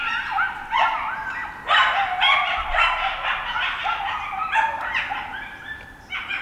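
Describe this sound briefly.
Coyote howls and yips: long cries sliding down in pitch.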